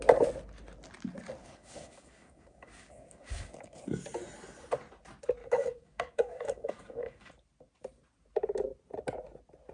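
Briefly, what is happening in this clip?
Irregular handling noises on a table.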